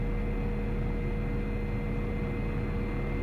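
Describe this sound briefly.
MD-530F helicopter's turbine engine running steadily, heard from inside the cockpit: a constant whine and high whistle over a low rumble.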